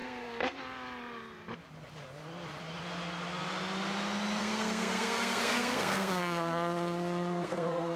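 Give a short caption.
Rally car engine revving hard, its pitch swinging quickly up and down with throttle blips and gear changes.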